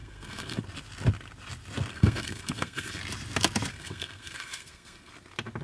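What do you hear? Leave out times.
Scattered clicks, taps and light scraping of hand work on car interior trim: small Torx screws being turned out and the plastic lower dash panel being handled and pulled free.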